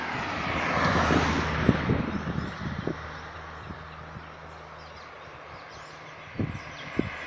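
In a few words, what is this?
car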